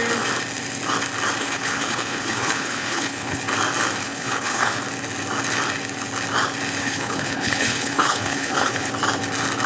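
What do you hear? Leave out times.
Stick-welding arc of a 3/32-inch 6010 electrode crackling steadily as it runs an open-root pass on steel pipe at 69 amps DCEP. A steady hum sits underneath.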